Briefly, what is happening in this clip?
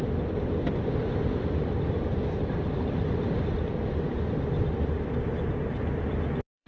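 Van engine hum and tyre noise heard from inside the cab while driving through town.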